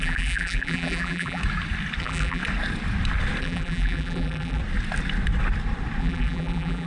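Low, steady rumble of wind and water around a jet ski at rest on the sea, with scattered faint clicks and rustles of gear being handled.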